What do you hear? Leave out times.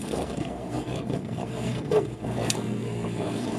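Two Beyblade Burst spinning tops, Vanish Fafnir against an opponent, whirring as their tips run across a clear plastic stadium floor, with sharp clacks as they collide.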